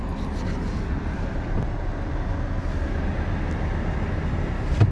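Steady road noise inside a pickup truck's cab driving on a snowy road: the engine and tyres on snow make a low hum. A single sharp knock comes about five seconds in.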